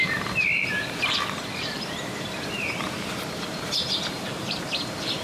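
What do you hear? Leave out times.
Small birds chirping in short clusters of calls, on and off, over a steady outdoor background hiss.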